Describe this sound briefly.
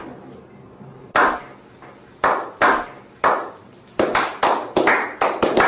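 Slow clap by a small group of men.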